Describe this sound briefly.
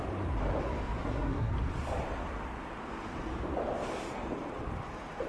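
Wind buffeting the handlebar-mounted microphone as a mountain bike rides along a concrete path, its knobby tyres rolling on the pavement.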